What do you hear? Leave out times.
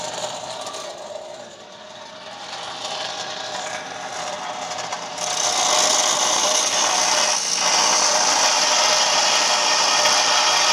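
Homemade abrasive cut-off saw, its disc driven by an external electric motor, spinning free.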